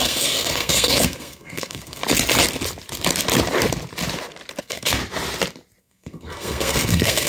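A brown paper mailing envelope being torn and pulled open by hand, a stream of crinkling and tearing paper. There is one sharp crackle about five seconds in, then a brief silence before the rustling starts again.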